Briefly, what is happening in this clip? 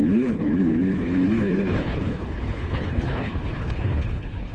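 KTM 300 XC two-stroke dirt bike engine under race riding, opening up hard in repeated loud bursts and dropping back between them as the rider works the throttle.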